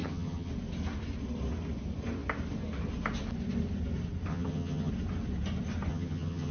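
Kitchen knife chopping peeled potatoes on a plastic cutting board: a handful of sharp, irregular chops over a loud, steady low rumble of kitchen machinery.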